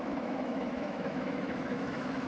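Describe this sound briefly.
Steam locomotive approaching at speed on a main line, a loud steady rushing noise of the engine working and its train on the rails.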